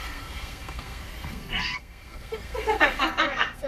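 A woman laughing loudly in quick repeated peals during the last second, after a short high vocal sound about one and a half seconds in, over a low steady hum.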